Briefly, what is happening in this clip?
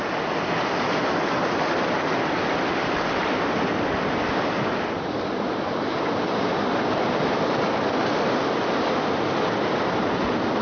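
Recorded ocean surf played through loudspeakers built into a sculpture: a steady wash of waves that swells and ebbs slowly.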